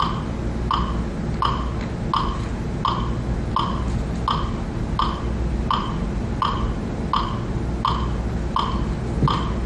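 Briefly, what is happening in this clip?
A steady percussive beat keeping time for the dancers.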